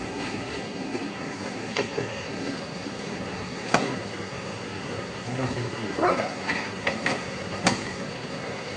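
A few sharp single clicks and knocks as electrical parts and wiring are handled and fitted around a refrigeration compressor, the loudest about three and a half seconds in, over a steady mechanical hum.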